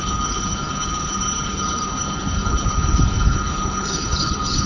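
Electric regional train at a station platform, giving a steady high-pitched hum over a low rumble.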